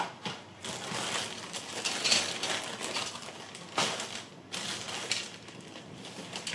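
Clear plastic bag crinkling and rustling in irregular bursts as plastic model-kit sprues are pulled out of it.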